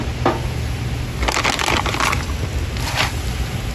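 Plastic zip bag of raw shrimp crinkling in short bursts as the shrimp are pulled out and laid on a grill grate, the loudest cluster about halfway through, over a low steady rumble.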